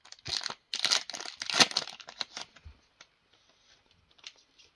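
Shiny plastic trading-card booster pack wrapper crinkling and tearing as it is ripped open and crumpled in the hands, with loud rustling for about two and a half seconds, then only faint scattered rustles.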